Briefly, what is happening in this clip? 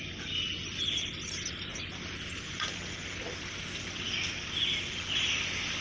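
Forest birds chirping in repeated short, high phrases, with a few sharp clicks now and then.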